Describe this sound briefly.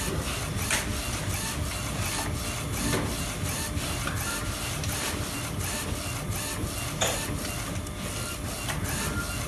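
UV inkjet printer printing.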